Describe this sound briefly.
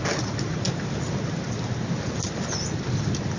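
Wild honeybees massed on an exposed comb, their buzzing a steady low hum, with a few sharp clicks.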